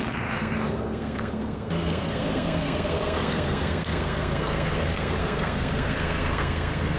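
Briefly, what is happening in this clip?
A car's engine running at low speed as the car creeps into position.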